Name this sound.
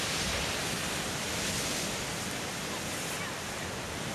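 ocean surf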